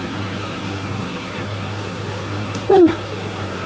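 Low steady room hum, broken about three seconds in by a woman's short, high, falling "huh".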